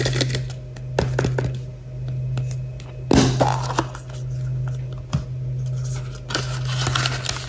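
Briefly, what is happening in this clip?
Hands unwrapping surprise toys.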